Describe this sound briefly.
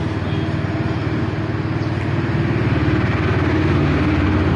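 Road traffic going by.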